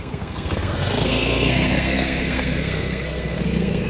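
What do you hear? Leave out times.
A motor vehicle's engine running steadily.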